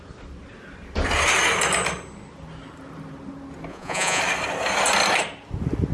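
Curtains being drawn open, two rattly scraping swishes about a second long each, then a few low thumps of the camera being handled.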